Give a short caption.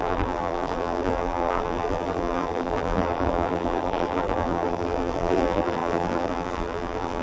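Garden-scale (LGB) model train's wheels rolling along the track, a steady rumble with scattered clicks over rail joints, close up from the camera riding on the train.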